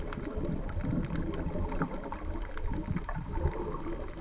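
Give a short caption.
Underwater sound picked up by a GoPro Hero 3 Black in its waterproof housing.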